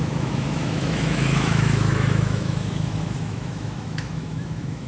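Low engine hum of a motor vehicle that swells to its loudest about two seconds in and then fades, as if passing by. A single sharp click comes about four seconds in.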